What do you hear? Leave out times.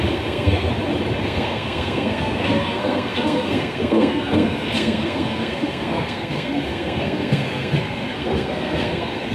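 Passenger train coach running along the track, heard at its open door: a steady rumble and rattle of the wheels on the rails.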